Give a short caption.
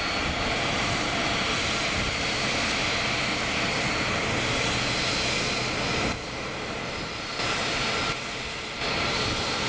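Boeing 767-300 freighter's jet engines running at low power with a steady whine, at pushback and taxi.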